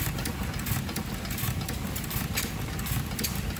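Horizontal stationary gas engine running steadily, a low chugging beat with sharp clicks about three times a second.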